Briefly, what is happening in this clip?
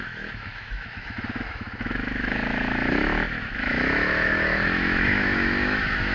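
Enduro motorcycle engine running hard and revving up and down as the rider works the throttle along a muddy trail.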